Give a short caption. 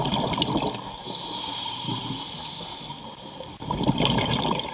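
Scuba diver breathing through a regulator underwater.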